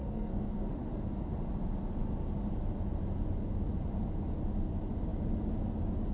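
A car driving at a steady speed, heard from inside the cabin: a steady low rumble of road noise.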